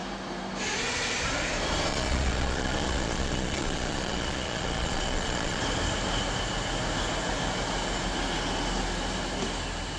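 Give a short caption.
DB class 612 tilting diesel multiple unit running on the rails.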